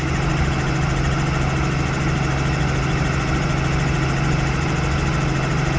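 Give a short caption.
Robinson R44 Raven helicopter's piston engine and rotor running steadily in flight, heard inside the cabin as a constant low drone.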